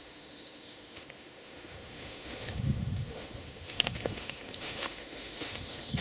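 Footsteps through dry, flattened grass, getting louder from about one and a half seconds in, with faint small-bird chirps: a short quick trill near the start and a few single chirps around halfway.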